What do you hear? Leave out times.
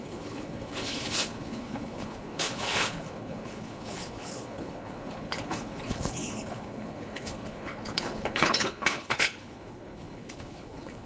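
Scattered metallic clinks, knocks and rattles of a steel floor jack and hand tools being handled, over a steady low hum.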